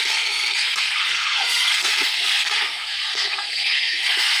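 Cubed kohlrabi and potato frying in oil in a metal karahi, sizzling steadily, with a steel spatula stirring and giving a few sharp scrapes and knocks against the pan.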